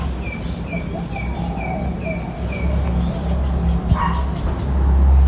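Birds calling outdoors: one bird repeats a short note six times at about two a second, with other scattered chirps, over a low rumble that grows louder near the end.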